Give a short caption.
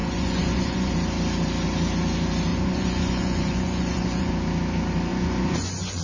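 Gravity-feed airbrush fitted with a fan cap hissing as it sprays grey paint through a plastic skull stencil.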